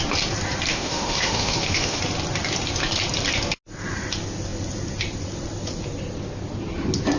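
Hot oil sizzling and crackling as chicken 65 pieces deep-fry in a kadai, with dense rapid pops at first. The sound cuts out for a moment about four seconds in, then returns as a quieter sizzle with occasional pops.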